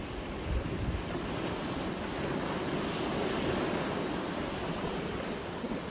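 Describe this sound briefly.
Small sea waves breaking and washing up a sandy beach and around low rocks.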